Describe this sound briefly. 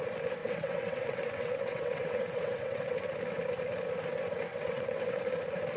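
Homemade electric chestnut peeler running: a motor-driven disc studded with bolts spins the chestnuts around the bucket, knocking and scraping them against the wall to strip their shells. It makes a steady, loud whirring hum under a continuous dense rattle of tumbling nuts.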